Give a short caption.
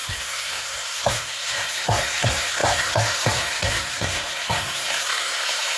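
Diced chicken frying with a steady sizzle in a nonstick pan while a wooden spatula stirs it, knocking and scraping against the pan in irregular clusters.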